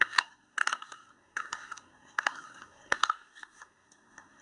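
Metal spoon scraping and tapping against a plastic mayonnaise tub and bowl as mayonnaise is spooned out: light, irregular clicks and scrapes.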